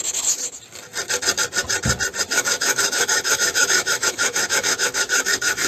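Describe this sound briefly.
Hand file rasping back and forth across the steel blade of an old pocket knife in fast, steady strokes, filing down the corroded surface.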